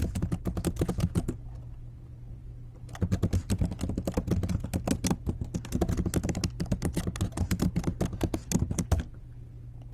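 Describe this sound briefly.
Computer keyboard typing in several quick bursts of key clicks, separated by short pauses, as terminal commands are entered.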